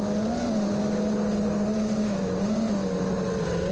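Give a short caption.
FPV drone's brushless motors and propellers whining, the pitch constantly swooping up and down with the throttle, heard through the drone's own onboard camera.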